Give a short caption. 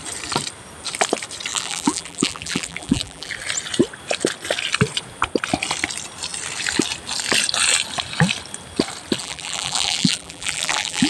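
Water from a hand-held hose pouring and splashing onto wet soil, with irregular spatters and drips.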